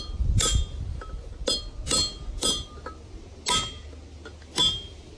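Hammer striking a punch against a trailer hub's outer bearing race, knocking the race out from the back side: about eight sharp metallic clinks with a short ring, spaced irregularly about half a second to a second apart.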